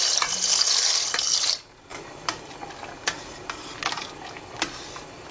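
Dry pasta shells poured into a pot of boiling water, a loud hissing splash for about two seconds that stops suddenly. Then the water bubbles more quietly while a metal spoon stirs the shells, with scattered clicks against the steel pot.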